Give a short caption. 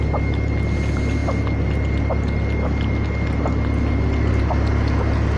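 Orange-and-white cat lapping water from a plastic basin: its tongue makes small wet clicks and splashes in the water. A steady low hum runs underneath.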